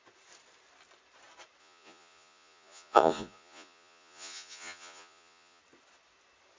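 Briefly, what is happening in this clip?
Bricks being set into place in a brick-lined well pit: about six sharp knocks of brick on brick.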